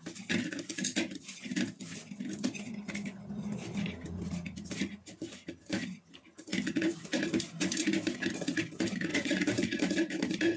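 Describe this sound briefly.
Hands kneading wheat-flour dough in a steel bowl: the dough is pressed and folded.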